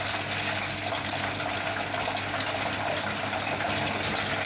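Beer-batter carp pieces sizzling in fat in a frying pan with a steady crackling hiss, with small clinks of a utensil turning them. A steady low hum runs underneath.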